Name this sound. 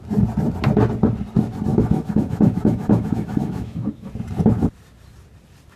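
steel wool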